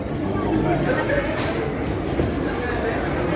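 Indistinct voices talking in the background at a busy eating place, with a few light clinks of a spoon and fork against a plate.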